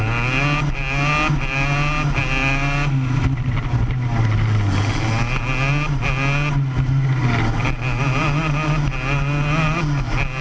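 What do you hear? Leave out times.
Racing kart engine heard onboard at full racing revs, rising in pitch along the straights and dropping sharply each time the driver lifts and brakes for a corner, several times over.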